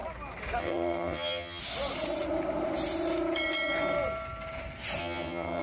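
Heavy dump truck's air brakes hissing in three separate bursts, over a steady two-pitched tone and voices.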